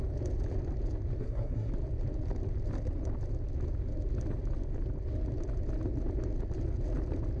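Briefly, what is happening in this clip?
A mountain bike being ridden at speed: a steady, loud rush and rumble of wind on the microphone, with scattered sharp clicks and rattles from the bike over the trail.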